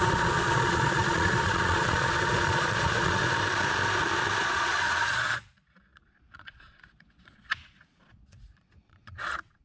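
Mini electric chainsaw running at a steady speed, its motor and chain giving a high, even whine, then stopping abruptly about five and a half seconds in. Faint clicks and handling knocks follow, with one sharper click and a short rattle near the end.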